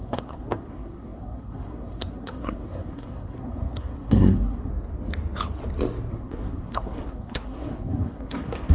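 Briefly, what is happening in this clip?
Crisp bites and chewing of raw jicama pieces, a scatter of short crunches.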